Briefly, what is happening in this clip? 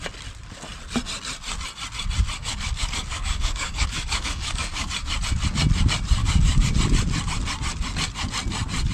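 Saw cutting through wood in rapid, even strokes.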